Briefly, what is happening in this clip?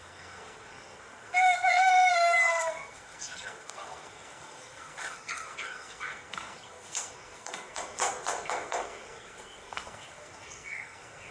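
Common hill myna calling.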